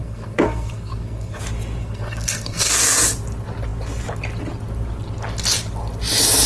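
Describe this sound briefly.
A man slurping spicy bibim noodles with whelk in several short, hissy slurps spread through the stretch.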